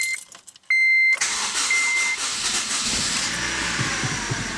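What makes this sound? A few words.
car engine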